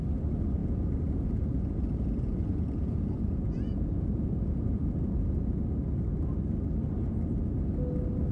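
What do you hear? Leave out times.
Airbus A320 heard from the cabin during its takeoff run: a steady, loud engine roar at takeoff thrust with runway rumble.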